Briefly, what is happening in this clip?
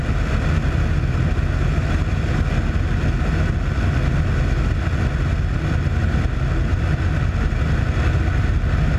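C-47 transport's twin radial engines droning steadily in flight, mixed with rushing air over the camera on the airframe.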